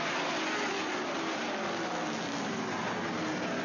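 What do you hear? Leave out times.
A pack of late model stock cars' V8 engines running at race speed, loud and continuous. Many engine notes overlap, their pitch sweeping up and down again and again as the cars lift for the turns and power off them.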